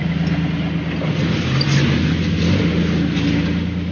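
Off-road vehicle's engine running steadily at low revs, with a few sharp clicks over it.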